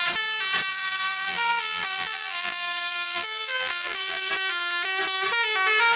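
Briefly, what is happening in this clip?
Telolet multi-tone bus air horns playing tunes, with several notes sounding together and stepping from pitch to pitch.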